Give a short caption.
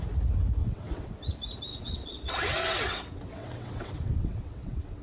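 Battery-powered cordless mini chainsaw cutting Mexican fan palm fronds. It runs in three bursts of steady motor whine.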